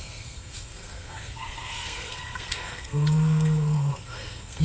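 Rooster crowing in the background, with a steady low pitched call about a second long a little after the middle.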